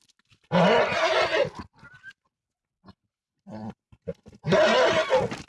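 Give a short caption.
A horse and a pony calling out during rough play-fighting.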